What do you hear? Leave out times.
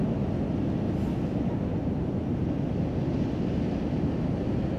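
A steady low rumbling noise with no pitch and no rhythm, unchanging throughout.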